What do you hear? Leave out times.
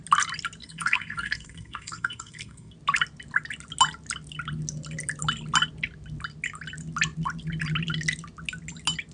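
Water dripping into a ceramic bowl and saucer. A few scattered drops come first.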